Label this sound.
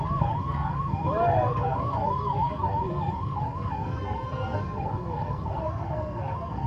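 siren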